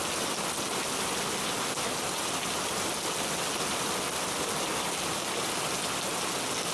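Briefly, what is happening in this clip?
Steady rainfall, with scattered individual drops ticking through the hiss.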